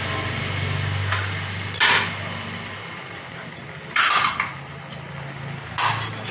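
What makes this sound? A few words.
utensils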